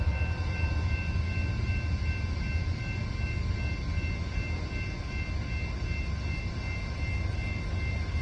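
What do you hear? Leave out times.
Locomotive horn of an approaching BNSF double-stack freight train sounding for a grade crossing.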